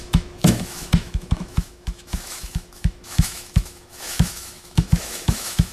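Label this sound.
taps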